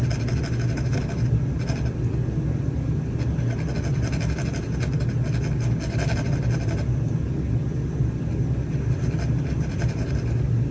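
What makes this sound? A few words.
pencil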